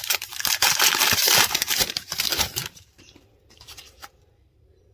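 Foil wrapper of a Panini Fortnite trading-card pack being torn open and crinkled: dense crackling tearing for about three seconds, then a few faint clicks as the cards are slid out.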